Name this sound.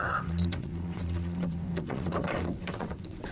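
breathing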